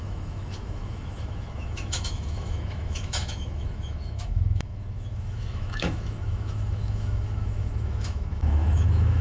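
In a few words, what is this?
vending machine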